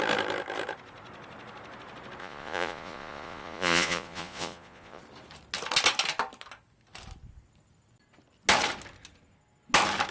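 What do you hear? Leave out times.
Galaxy box fan running with its broken plastic blades chopping against a golf club head pushed into the grille.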